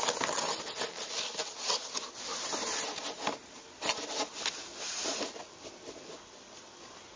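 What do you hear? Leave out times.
Boston Terrier puppy tussling with a long roll of brown paper on a carpet.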